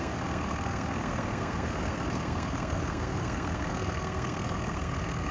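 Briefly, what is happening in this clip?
A Dodge Ram's 5.9-litre Cummins 24-valve inline-six turbo diesel idling steadily with the hood open.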